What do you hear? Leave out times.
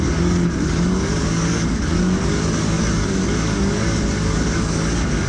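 Street stock race car's engine heard from inside the cockpit at racing speed, its pitch rising and falling again and again as the throttle is opened and closed.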